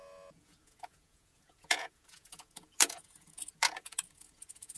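A steady electric-motor hum cuts off about half a second in, then a few sharp clicks and taps with smaller ticks between as metal parts are handled to change the grinding wheel on the homemade bench grinder's motor shaft, and a low thump near the end.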